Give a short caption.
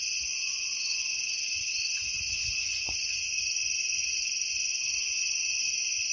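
Night insect chorus of crickets.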